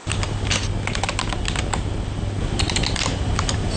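Typing on a computer keyboard: faint, irregular keystrokes, with one louder stroke about three seconds in, over a steady low hum.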